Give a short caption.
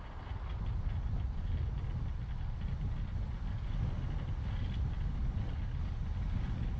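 Wind buffeting the camera's microphone while riding a road bike.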